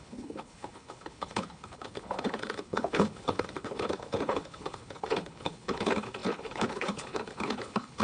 Sound effects > Objects / House appliances
This is oddly soothing.